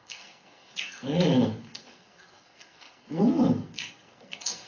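Close-miked eating: crisp clicks of chips being broken and chewed, and two short 'mm' sounds of enjoyment, about one and three seconds in, each falling in pitch.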